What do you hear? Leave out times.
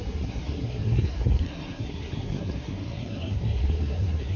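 Wind buffeting the microphone outdoors.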